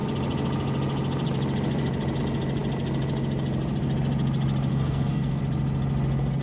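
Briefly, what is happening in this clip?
Steady, loud drone of a small helicopter's engine and rotor heard from inside the cabin, a deep hum holding one pitch throughout.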